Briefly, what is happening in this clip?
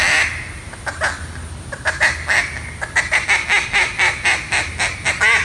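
RNT Daisy Cutter duck call blown in a long run of quacking: strings of short quacks at different speeds, some slow and spaced, some fast and packed close, with short pauses between strings.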